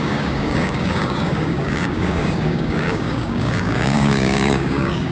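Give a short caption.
Racing quad engines running hard at the track, their revs rising and falling.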